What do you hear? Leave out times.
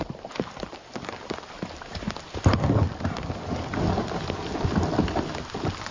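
Heavy rain falling on river water and the kayak, a dense patter of drops.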